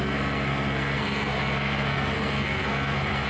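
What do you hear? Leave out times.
Hyundai wheeled excavator's diesel engine running steadily as the machine slews its upper structure round.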